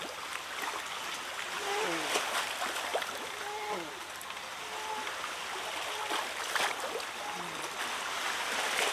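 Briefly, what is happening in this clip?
Shallow water washing and splashing over a sandy edge as small waves run in and a spotted seal pup swims through them.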